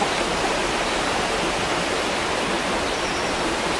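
Steady, even background hiss with no distinct sounds in it.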